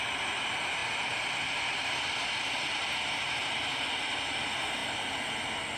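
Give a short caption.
Airliner jet engines at taxi power, a steady rush with a low hum.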